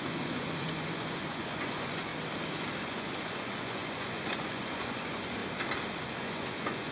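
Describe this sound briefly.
Beef short ribs sizzling on foil in a covered grill pan: a steady frying hiss, dotted with many small pops and clicks.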